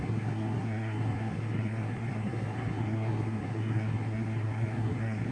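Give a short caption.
Steady cabin drone of a jet airliner sitting on the ground with its engines at idle, heard from inside by the wing: a deep constant hum under an even rush of noise.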